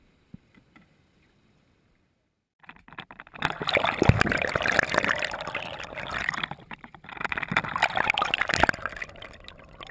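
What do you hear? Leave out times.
Close-up noise right against a canoe-mounted GoPro's housing.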